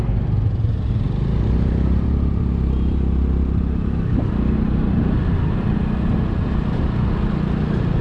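A road vehicle's engine running steadily, with a low hum and road noise throughout.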